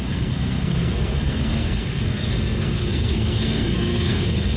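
Steady low rumble of motor traffic with a faint engine hum.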